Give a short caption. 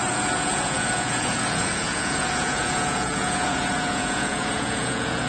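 Mining haul truck's diesel engine running loud and steady as the truck drives off.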